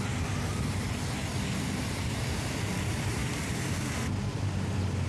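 Steady outdoor background noise: a low rumble and hum with a hiss over it. The hiss drops away about three and a half seconds in while the rumble goes on.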